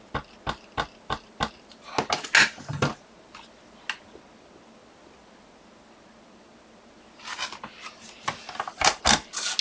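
An ink pad tapped lightly and repeatedly onto a rubber stamp held in a stamping platform, about three taps a second, then the platform's hinged clear lid closing with a sharp clack about two and a half seconds in. Near the end, rustling and two sharp clicks as the lid is opened again.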